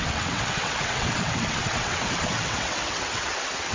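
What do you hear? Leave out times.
Rainwater runoff rushing and splashing down over rocks in a small cascade, a steady rush with irregular low rumbles.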